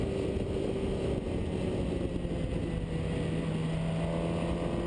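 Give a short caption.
A vehicle engine running at steady revs over constant wind and road noise.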